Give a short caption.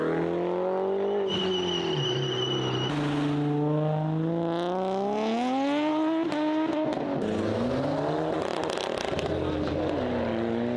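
Modified car engines and exhausts revving hard and accelerating away one after another, the pitch rising and falling again and again.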